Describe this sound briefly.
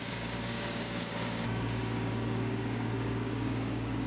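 John Deere 27D compact excavator's diesel engine running steadily, with scraping and clattering as its bucket digs into crushed gravel. The engine note shifts abruptly several times.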